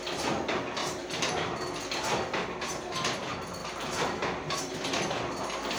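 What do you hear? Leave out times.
Automatic carry bag printing machine running: a steady motor hum under a continuous run of sharp mechanical clacks from its moving printing mechanism.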